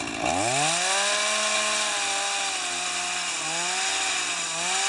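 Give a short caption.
Two-stroke chainsaw powerhead driving an Izhtekhmash ice-auger attachment. It has just started and runs at low speed.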